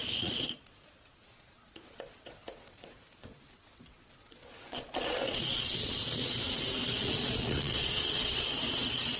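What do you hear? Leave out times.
Small single-cylinder 009-gauge live steam locomotive running with a steady hiss, after a few light metallic clicks.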